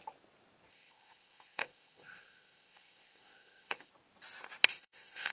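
Small campfire of thin twigs crackling, with irregular sharp snaps and clicks as sticks are laid onto the flames; the loudest snap comes about four and a half seconds in.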